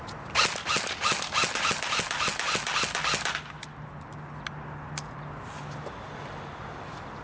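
Echo 1 Platinum M4 airsoft electric gun (AEG) firing one fully automatic burst of about three seconds, starting about half a second in. It is a rapid, even rattle of the gearbox cycling. A few scattered single sharp clicks follow.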